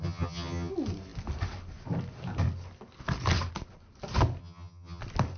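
Cardboard box being cut and torn open with a dull knife: a string of scraping, tearing rasps and dull thumps as the cardboard is sawn through and the flaps are pulled back.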